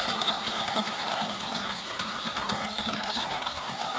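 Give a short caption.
A LEGO toy train's small electric motor whirring steadily as it runs, with the plastic wheels clicking over the track.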